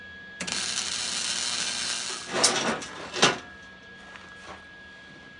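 Wire-feed (MIG) welder arc hissing and crackling steadily for about two seconds while a bead is run on steel, then cutting off, followed by two sharp metal clanks about a second apart.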